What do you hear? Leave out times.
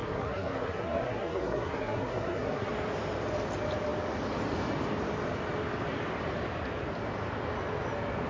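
Airbus A380's four Rolls-Royce Trent 900 jet engines on final approach, a steady rumble with a faint steady tone in it.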